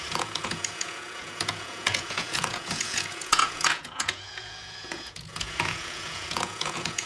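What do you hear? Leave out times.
Junk-built marble machine running: small salvaged mechanisms (CD-ROM drive lifters, receipt-printer parts) whirring, with marbles clicking and rattling along plastic and wooden tracks.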